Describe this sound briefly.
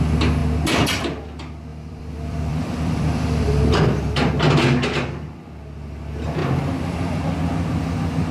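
Komatsu PC200 hydraulic excavator's diesel engine running while the boom, arm and bucket are worked.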